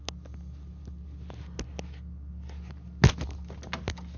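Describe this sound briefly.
Handling noise from a phone camera being moved around: scattered clicks and rustles.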